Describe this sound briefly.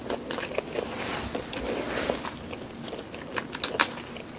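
Close-miked chewing and biting of cooked black tiger shrimp: wet mouth sounds with many small crisp clicks and crunches.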